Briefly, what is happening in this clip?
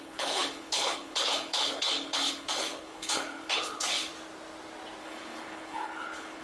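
A metal utensil knocking and scraping against metal cookware.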